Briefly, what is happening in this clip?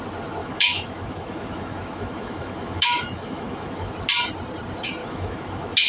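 Hammer blows on a steel driver, tapping a new exhaust valve seat into its pocket in a large diesel cylinder head.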